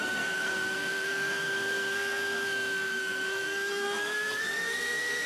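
Brushless motors and propellers of an Eachine Lizard 105S micro FPV quad, heard through its onboard camera: a loud steady high whine whose pitch climbs slowly as throttle is added.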